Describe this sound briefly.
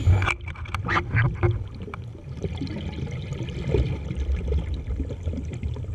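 Underwater sound of a scuba dive: a steady, muffled low rumble of water against the camera housing.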